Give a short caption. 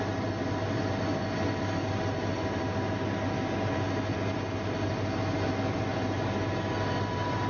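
Helicopter engine and rotor noise: a loud, steady drone with a strong low hum and several steady whining tones that do not change.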